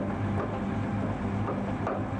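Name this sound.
hammer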